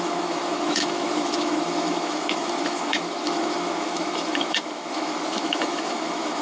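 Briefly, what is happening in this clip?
Hands kneading dough in a ceramic bowl.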